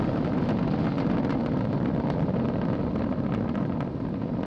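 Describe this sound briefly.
Falcon 9 Block 5 first stage's nine Merlin 1D engines during ascent, heard as a steady rushing rumble.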